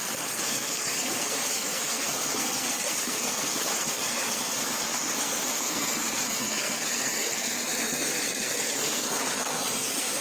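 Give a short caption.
A forest brook flowing: a steady, even rush of running water.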